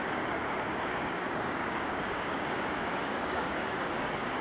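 A fast-flowing river rushing steadily over rapids.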